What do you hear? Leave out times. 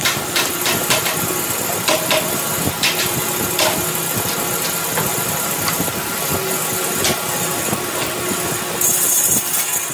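A motor running steadily.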